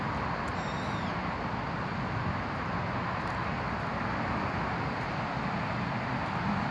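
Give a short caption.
Steady hiss of road traffic beyond the trees.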